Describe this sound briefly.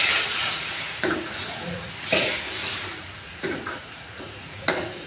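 Blended dal and spinach hitting hot oil tempering in a kadhai, sizzling and dying away, while a steel ladle stirs and scrapes against the pan with a few clinks.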